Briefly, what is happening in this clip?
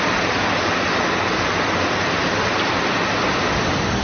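Heavy storm rain and wind outside a window.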